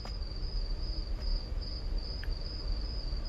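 A cricket chirping steadily, a high trill pulsing about twice a second, over a low background rumble. A faint click comes about a third of a second in.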